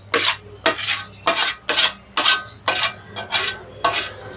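Spatula scraping thick cashew paste out of a stainless steel bowl, a run of short, sharp scraping strokes about two a second.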